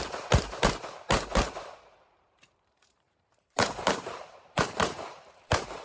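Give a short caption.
Pistol fired in three rapid strings of shots, many in quick pairs, each sharp crack trailing a short echo.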